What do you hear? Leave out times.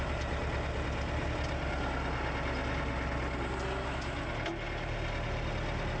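Heavy forestry machine's diesel engine running steadily with a low, even beat.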